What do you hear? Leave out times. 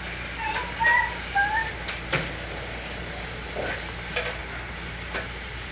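Short, rising whistle-like tones.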